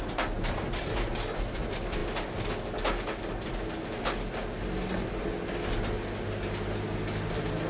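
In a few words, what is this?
car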